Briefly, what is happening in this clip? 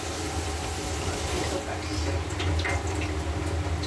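Steady kitchen hiss over a low hum, with a few light clicks and taps scattered through it.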